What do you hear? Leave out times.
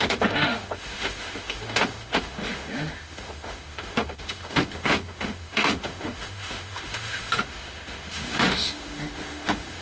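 Scattered clicks, knocks and rattles of a 1967 Plymouth Valiant's dash instrument cluster being wiggled loose from the dashboard. Three sharper knocks stand out.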